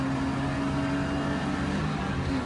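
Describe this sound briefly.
BMW E36 328i race car's straight-six engine at high revs under full throttle, heard from inside the cabin over heavy road and wind noise.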